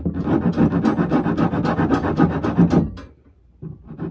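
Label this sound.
wood rasp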